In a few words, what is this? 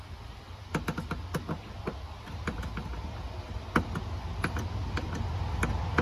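screwdriver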